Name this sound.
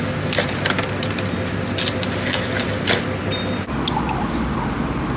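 handling clicks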